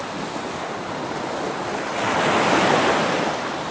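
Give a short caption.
Small waves breaking and washing up a sandy shore, the surf swelling and falling back in five slow surges.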